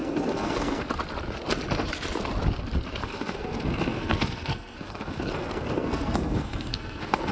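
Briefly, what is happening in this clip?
Mountain bike descending a rocky dirt trail at speed: tyres rolling and crunching over loose stones, the bike rattling with frequent sharp knocks from rocks, under steady wind rush on the microphone.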